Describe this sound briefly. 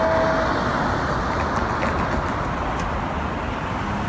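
Distant horn of an approaching CSX GE AC4400CW (CW44AC) diesel locomotive.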